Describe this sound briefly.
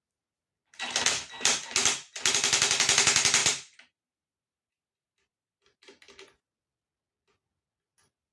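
A few sharp metallic clacks.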